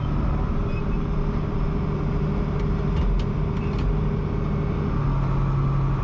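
John Deere tractor engine idling steadily, with a few faint clicks about halfway through.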